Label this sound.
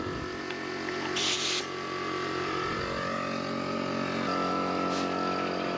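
nail gun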